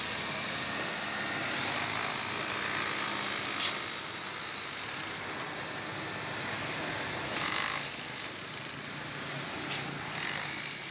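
Small portable drum concrete mixer running, its drum turning and churning a load of wet concrete, with a few sharp knocks.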